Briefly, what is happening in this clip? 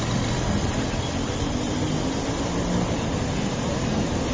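Motorcycle engine running at low speed in city traffic, with a steady low hum and road noise, heard from the rider's seat; it grows a little louder late on as the bike picks up speed.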